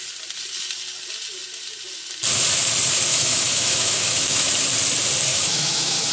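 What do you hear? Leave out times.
Flour-dusted beef cubes sizzling in hot oil in a frying pan as they brown.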